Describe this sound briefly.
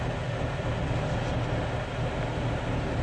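Semi-truck's diesel engine idling, a steady low hum heard from inside the cab, with the hiss of rain on the truck.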